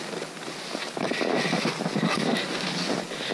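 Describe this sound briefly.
A skier falling and floundering in deep powder snow: skis and body scraping and swishing through the snow in irregular bursts of rustling and crunching, with wind noise on the microphone.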